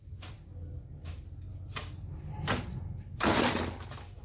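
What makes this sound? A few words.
garden tool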